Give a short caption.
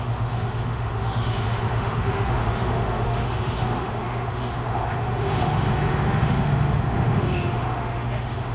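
Outdoor ambience: many short, high bird chirps over a steady low hum.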